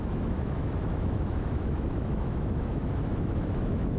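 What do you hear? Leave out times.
Loud, steady wind rush over the microphone of a camera carried by a skier tucked straight down a groomed run at about 50 mph.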